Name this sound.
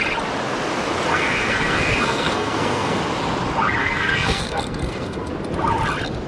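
wind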